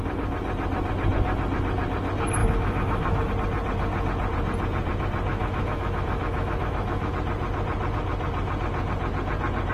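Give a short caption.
Diesel engine of a DAF recovery truck idling, a steady, close rumble.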